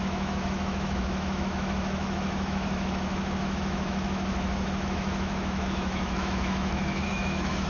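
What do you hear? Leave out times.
Engine and cabin noise of a 1988 Toyota 4Runner, heard from inside as it crawls along a rough dirt trail.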